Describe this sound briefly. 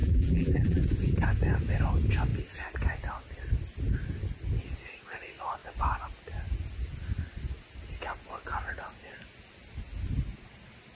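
Hushed whispered talk.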